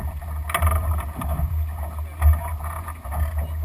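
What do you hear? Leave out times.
Wind buffeting the microphone in uneven gusts, over water rushing along the hull of a Lightning sailing dinghy under sail, with a few faint knocks from gear aboard.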